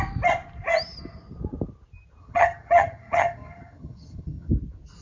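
A dog barking in two quick sets of three short barks, with wind rumbling on the microphone.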